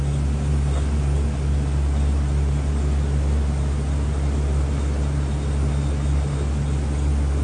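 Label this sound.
boat engine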